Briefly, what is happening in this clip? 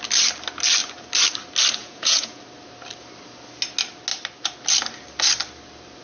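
Hand socket ratchet clicking as bolts are turned on a motorcycle engine's water pump housing.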